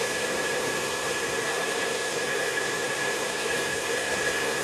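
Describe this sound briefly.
Handheld butane torch on a gas canister burning with a steady hiss, with a thin steady whistle in it, as it heats a copper tube joint.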